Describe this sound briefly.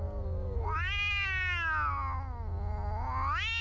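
Cats in a face-to-face standoff yowling at each other: long, wavering wails that rise and fall in pitch, one after another with hardly a gap. This is a territorial confrontation that could turn into a fight.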